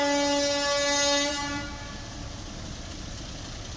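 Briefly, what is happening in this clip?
Two-tone horn of a British Rail Class 33 'Crompton' diesel locomotive.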